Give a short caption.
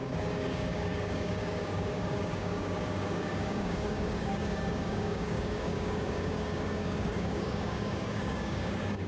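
Claas Lexion 8800 combine harvester running steadily while harvesting, its engine and threshing machinery giving a continuous drone.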